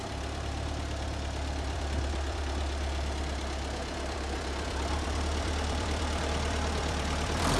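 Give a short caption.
Kubota M7000DT tractor's diesel engine running with a steady low rumble.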